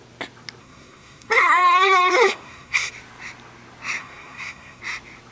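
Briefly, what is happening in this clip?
Baby vocalizing: a few small clicks.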